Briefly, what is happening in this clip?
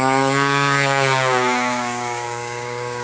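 Radio-controlled aerobatic model plane's motor and propeller running at speed in flight.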